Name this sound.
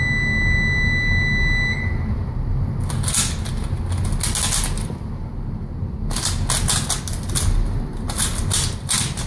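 Rubik's cube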